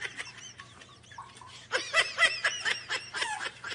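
A person laughing off-screen in quick, short, high-pitched bursts. A few come early, then a lull, then a denser run of giggles from about two seconds in.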